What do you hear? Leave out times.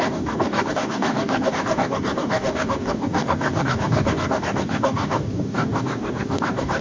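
Hand saw cutting through a thin wooden pole, in rhythmic back-and-forth strokes with two short pauses.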